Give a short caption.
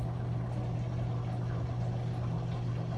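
Aquarium sponge filter running: steady bubbling and trickling water over a constant low hum.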